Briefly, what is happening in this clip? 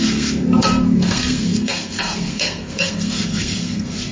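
Metal spoon stirring and scraping vermicelli around a stainless steel pot, with many small clicks of the spoon against the pot and a light frying sizzle as the vermicelli browns.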